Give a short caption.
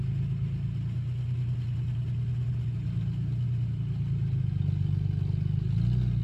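Diesel engines of a dump truck and a small crawler bulldozer running under load, a steady low engine drone. It swells a little.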